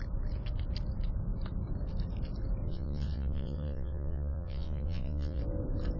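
Raccoon chewing chicken scraps: an irregular run of small clicks and crunches, over a steady low rumble and faint hum from the security camera's microphone.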